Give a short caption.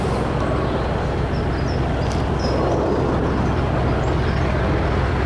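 English Electric Class 37 diesel locomotive under power, its V12 engine running louder and louder as it approaches.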